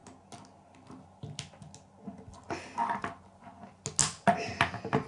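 K'nex plastic rods and connectors clicking and rattling as they are handled and snapped onto the model, in scattered sharp clicks that bunch together about three seconds in and again between four and five seconds in.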